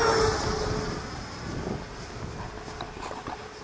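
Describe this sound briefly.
Radio-controlled model plane flying past.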